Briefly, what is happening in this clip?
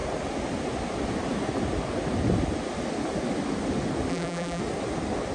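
Ocean surf breaking and washing up on a sandy beach, a steady rushing wash, with wind buffeting the microphone.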